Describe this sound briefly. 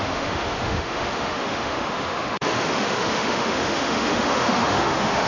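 Surf washing over a rocky shore, a steady rushing noise throughout.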